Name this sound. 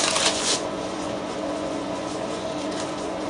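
plastic wrapping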